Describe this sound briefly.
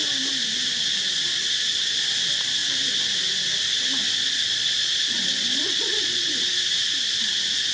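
A steady, unbroken high-pitched drone from a chorus of insects, with faint wavering low sounds now and then beneath it.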